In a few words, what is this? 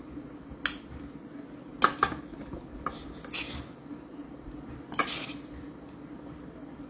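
spoon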